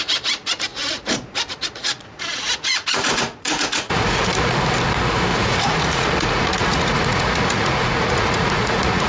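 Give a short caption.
Cordless drill-driver run in short bursts, driving screws into wooden studs, with clicks and rattles between the bursts.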